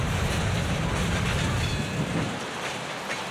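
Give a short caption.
Freight cars of a slow manifest train rolling past close by, steel wheels clicking over the rail joints above a steady rumble.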